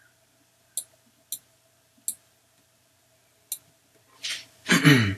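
Computer mouse clicks, single sharp clicks about a second apart, then a quick run of them at the very end. Shortly before that run, a person takes a short breath in and lets out a sigh that falls in pitch, the loudest sound here.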